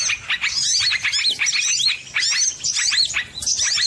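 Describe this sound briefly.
Bird-lure (pikat) track for small birds: a dense chorus of many small birds twittering and chirping rapidly and loudly, without a pause.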